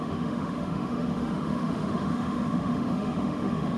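Traeger pellet grill's fan running steadily, a constant low drone.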